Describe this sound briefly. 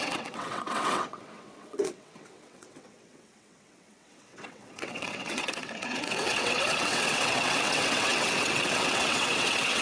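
Model railway train running on the track: a small electric motor's steady whine with the rattle of wheels on rail.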